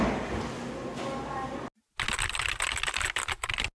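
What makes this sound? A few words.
typing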